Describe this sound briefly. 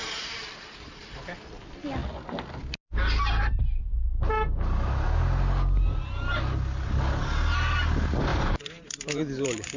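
Zip-line trolley running along the steel cable as a rider approaches and passes close by.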